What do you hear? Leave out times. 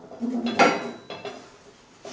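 Heavy 10 mm stainless steel plate, partly cut through, pushed and rocked by gloved hands against a wall: irregular metallic clanking and scraping. A few faint knocks come first.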